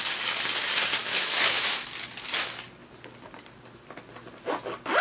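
Thin plastic wrapping being crinkled and pulled off a holographic pouch. It makes a dense crackling for the first two to three seconds, then goes quieter, with a few short rustles near the end.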